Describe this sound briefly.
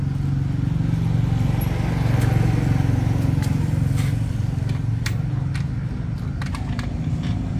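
A motorcycle engine running steadily throughout, its level swelling and easing a few times. Scattered light metallic clicks and taps of hand tools are heard over it.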